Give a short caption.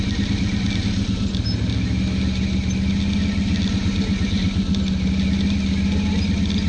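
ATV (quad) engine running at an even pace as the machine rolls along, its note swelling and easing a little. Two short sharp knocks in the latter part.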